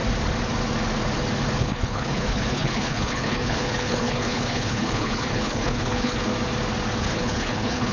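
Forklift running steadily as it creeps forward at low speed: a constant engine hum with a steady tone riding over it.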